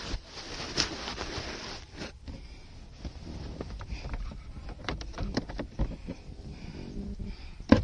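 Rustling and scattered clicks and knocks from hands handling LED-strip wiring and trim in a car's footwell, with a sharper knock about seven and a half seconds in.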